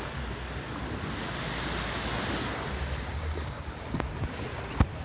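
Small waves breaking and washing up a sandy shore, the wash swelling about one and a half seconds in, with wind rumbling on the microphone. Two sharp knocks come near the end.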